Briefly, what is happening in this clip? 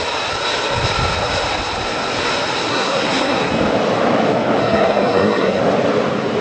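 F-35B Lightning II jet in a hover, its F135 engine running.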